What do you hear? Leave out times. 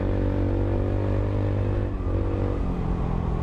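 Single-cylinder GY6 125 cc four-stroke scooter engine, fitted with a 24 mm D-type carburettor and a pipe exhaust, pulling under throttle while riding. Its pitch rises and falls several times as the rider opens and eases the throttle.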